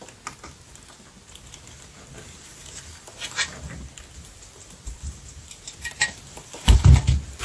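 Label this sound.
clothes iron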